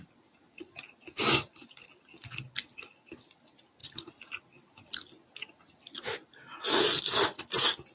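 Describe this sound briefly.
A person eating ramen.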